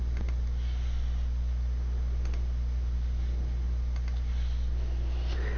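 A few faint clicks from operating a computer, some coming in quick pairs, such as key presses and mouse clicks while marking points in photogrammetry software. A steady low electrical hum runs underneath.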